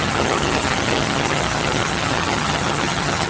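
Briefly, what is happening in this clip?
Steady, loud rushing noise of heavy rain and fast floodwater, unbroken throughout.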